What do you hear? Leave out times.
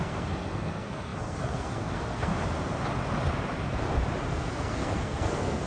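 Ocean surf breaking and washing up a sandy beach, a steady rush that swells and eases as the waves come in, with wind on the microphone.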